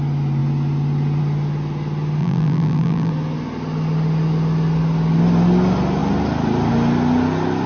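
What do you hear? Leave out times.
Chevrolet Silverado's 5.3-litre LS V8 running on brake cleaner instead of gasoline, under load on a chassis dyno. It holds a steady pitch.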